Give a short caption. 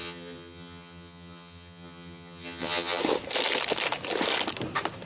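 Plastic bags crinkling and rustling as hands pack toiletries into a toiletry bag.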